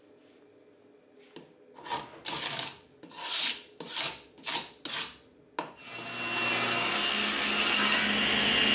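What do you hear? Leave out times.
A few short strokes of wood rubbing or scraping.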